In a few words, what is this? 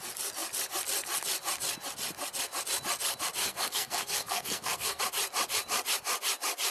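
hand saw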